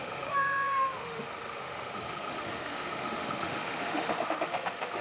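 Nissan D22 Navara's engine idling steadily. About half a second in, a short high-pitched call with a slight fall in pitch sounds over it, and near the end the sound turns rougher and pulsing.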